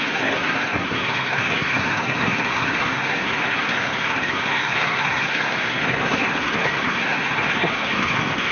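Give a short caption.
A fire engine running steadily, most likely driving its pump for the charged hoses.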